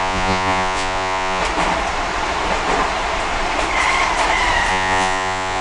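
Tobu 50050-series electric train running, heard inside a motor car: a steady rolling rumble with faint rail-joint clicks. From about three and a half seconds in, a traction-motor whine slowly falls in pitch.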